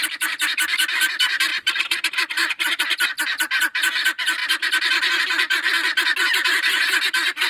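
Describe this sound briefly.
A flock of domestic helmeted guineafowl calling.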